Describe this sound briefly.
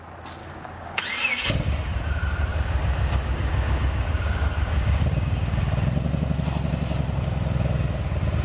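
A few clicks and a thump.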